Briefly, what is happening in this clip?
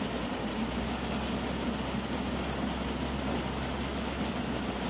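Rain-swollen, muddy creek rushing over rocks and small cascades: a steady, loud rush of water.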